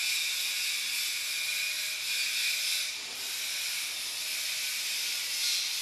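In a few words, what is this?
hiss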